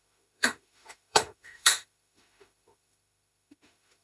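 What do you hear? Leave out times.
Steel-tip darts clicking and knocking against a bristle dartboard and against each other as they are pulled out and handled.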